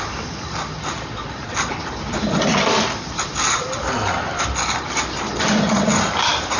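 Cats eating from bowls and cans on a tiled floor, with scattered small clicks and taps of bowls and footsteps, and a louder knock about two and a half seconds in.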